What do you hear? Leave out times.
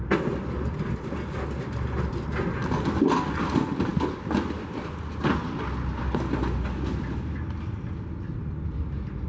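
Building demolition: debris crashing and breaking away in repeated loud crashes over a steady low rumble.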